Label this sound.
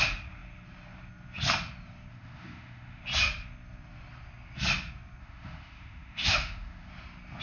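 breathing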